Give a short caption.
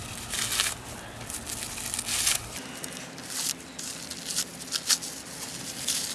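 Packaging being torn and crinkled off new fender flares: irregular crackling, rustling and tearing with scattered sharp crinkles.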